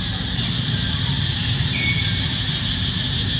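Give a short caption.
Steady high-pitched drone of insects over a low rumble.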